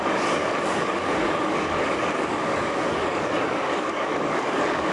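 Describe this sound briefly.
Soviet-built 81-717/714 metro train running at speed, heard from inside the passenger car: loud, steady rumble of wheels on rail with a constant whine, and clicks of the wheels over rail joints.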